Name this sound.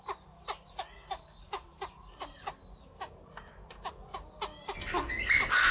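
francolin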